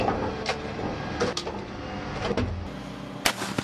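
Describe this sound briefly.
Metal clanks inside an M109A6 Paladin's turret over a steady engine hum as a 155 mm high-explosive round is loaded.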